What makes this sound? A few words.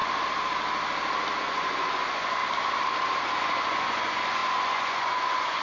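motorcycle engine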